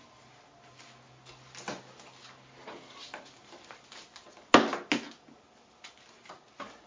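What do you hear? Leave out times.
Kitchen handling noises: scattered knocks, clicks and clatter of things being moved, set down and opened, like cupboards and drawers.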